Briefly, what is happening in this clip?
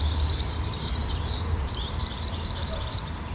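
Garden birds chirping and trilling on and off over a steady low rumble of background noise.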